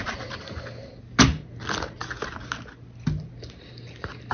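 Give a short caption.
Eating fried chicken wings: irregular bites, crunches and chewing, with sharp clicks scattered throughout.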